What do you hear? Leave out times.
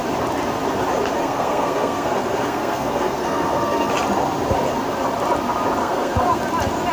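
Steady running noise of a small park train in motion, with indistinct voices of people aboard, heard as played back through a phone's speaker.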